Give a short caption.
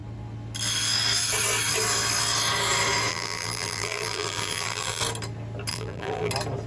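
Bench grinder's wheel grinding a dull metal garden-tool blade to sharpen it, a steady harsh hiss over the motor's hum.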